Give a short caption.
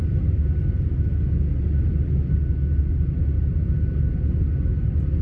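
Boeing 737-800 cabin noise in flight: the steady, low drone of its CFM56 turbofan engines and rushing air heard inside the cabin, with a faint steady whine above it.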